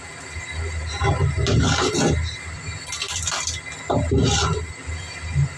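Wooden spoon stirring thick harira soup in a large aluminium pot, with scattered knocks and scrapes of the spoon against the pot.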